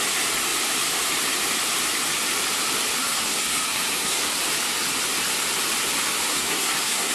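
Water rushing down a stepped concrete cascade into a drainage channel, a steady, even rush; it cuts off near the end, leaving quieter outdoor ambience.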